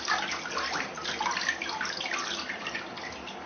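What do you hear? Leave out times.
Bathwater sloshing and splashing in a tub as a wet cat is dunked and held in it, with short irregular splashes throughout.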